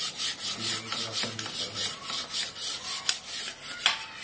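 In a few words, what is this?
chain brush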